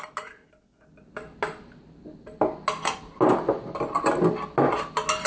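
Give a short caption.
Hands handling a trading card box and foil booster packs on a wooden table: irregular knocks, clicks and rustling.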